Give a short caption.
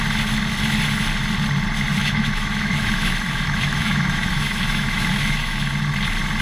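Harley-Davidson Dyna Fat Bob's V-twin engine running steadily, picked up by a camera mounted on the motorcycle itself.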